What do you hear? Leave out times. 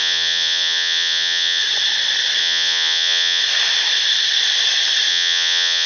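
Steady, high-pitched insect chorus: a constant drone that holds without a break.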